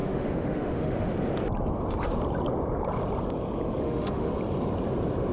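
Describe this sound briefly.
Steady rushing of sea water surging over the reef in a strong current, heavy and deep, with a few faint ticks.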